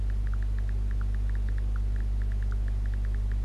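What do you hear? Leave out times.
Steady low electrical mains hum.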